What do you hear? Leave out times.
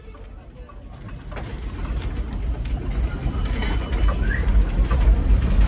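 Steam road roller rumbling as it approaches and passes, growing steadily louder.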